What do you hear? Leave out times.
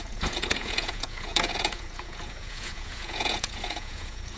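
A mountain bike ridden over a rough dirt trail, heard from an MD80 mini camera mounted on its front: irregular rattling and clattering knocks over a steady low rumble.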